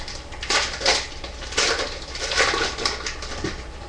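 Trading cards and their foil pack wrapper being handled, in several short rustling, crinkling bursts.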